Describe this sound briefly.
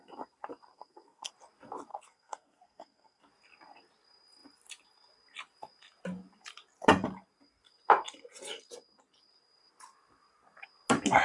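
Close-up chewing and eating sounds: irregular wet mouth clicks and smacks.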